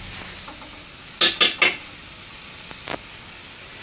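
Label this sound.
cookware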